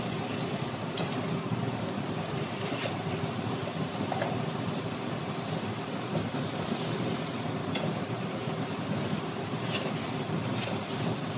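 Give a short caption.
Diced potatoes frying in oil in a non-stick pan: a steady sizzle as they are stirred, with a few light clicks scattered through it.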